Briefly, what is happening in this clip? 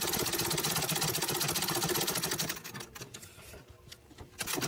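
Antique treadle sewing machine stitching freehand embroidery.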